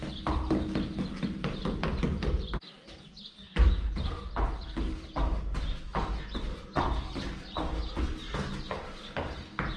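Quick footsteps of shoes striking a concrete floor during agility ladder drills: a rapid rhythm of foot strikes, about three a second, with a short pause about two and a half seconds in.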